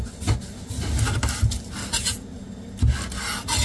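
Chef's knife scraping and knocking on a wooden cutting board as it cuts through a soft, overcooked baked sweet potato, in several separate short strokes, the firmest about three seconds in.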